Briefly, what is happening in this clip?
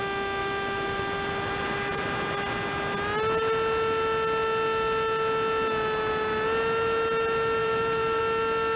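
Model airplane's motor and propeller recorded from on board.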